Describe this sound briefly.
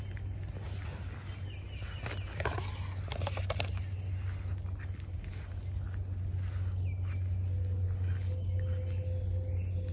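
Natural outdoor ambience: insects trill steadily in two high-pitched tones.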